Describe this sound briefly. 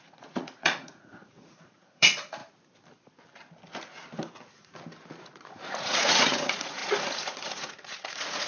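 A cardboard Lego box being opened and its contents tipped out: scattered knocks and scrapes of the box.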